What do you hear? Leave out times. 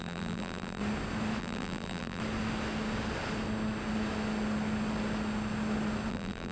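Electric motor and propeller of a Pelikan Gama 2100 electric motor glider running under power in flight, heard from a camera mounted on the model: a steady hum with a thin high whine above it, over loud wind rush.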